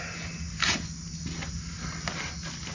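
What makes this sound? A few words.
footsteps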